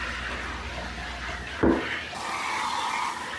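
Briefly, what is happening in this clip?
Handheld shower head spraying water over potted pothos plants in a bathtub, a steady hiss of water on leaves, rinsing off mealybugs.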